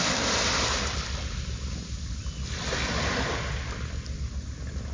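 Small waves washing onto a sandy beach. The wash swells right at the start and again about three seconds in, over a steady rumble of wind on the microphone.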